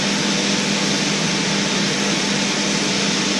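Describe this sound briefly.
Fat sizzling in a hot pan: a constant, even hiss, with a steady low hum underneath.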